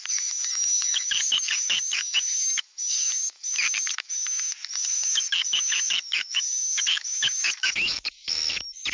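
Edited mix of edible-nest swiftlet calls: dense, rapid high chirping and clicking trills over a steady high-pitched tone. It is a lure recording played to draw swiftlets into a nest house.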